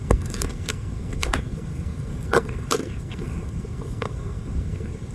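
A run of sharp clicks and light metallic clinks, about six in all, from tools and wire being handled on a workbench, the loudest pair about two and a half seconds in.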